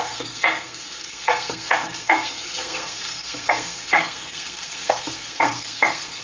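Kitchen knife chopping tomatoes into cubes on a wooden cutting board: about ten sharp, unevenly spaced strikes. Under them, the steady sizzle of green peppers frying in a pan.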